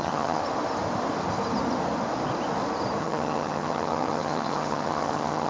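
Outdoor ambience: steady background noise with a faint constant hum, and a few brief, faint high chirps from small birds scattered through it.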